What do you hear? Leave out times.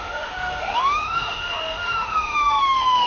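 Several fire truck sirens wailing together, their pitches rising and falling out of step.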